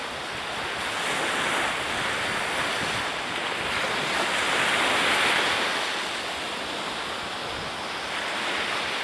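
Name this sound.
waves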